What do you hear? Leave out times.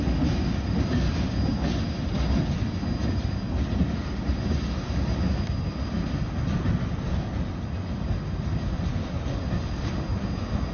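Coal train hopper cars rolling past at close range: a steady rumble with the clickety-clack of wheels over rail joints.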